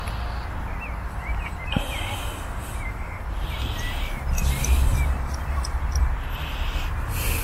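Outdoor field ambience: wind rumbling on the microphone, small birds chirping here and there, and a few short bursts of rustling.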